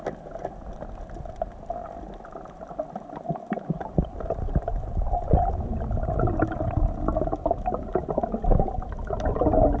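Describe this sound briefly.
Underwater sound picked up by a camera on a reef dive: a steady mid-pitched hum under gurgling water.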